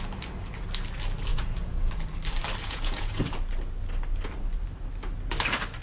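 Plastic packaging crinkling and rustling as it is handled and pulled open, in a run of irregular short crackles with a denser patch midway and a sharp, loud rustle near the end.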